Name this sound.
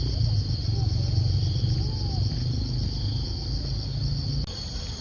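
insects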